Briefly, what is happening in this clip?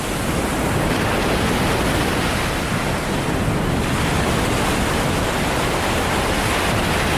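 Ocean surf.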